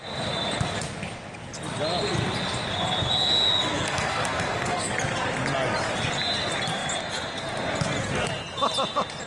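Volleyball rally in a big hall: ball contacts and sneaker squeaks on the court over a steady din of spectators and nearby games, with a few sharp hits near the end.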